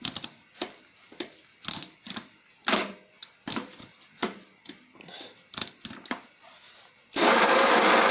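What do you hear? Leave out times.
Scattered irregular clicks and knocks.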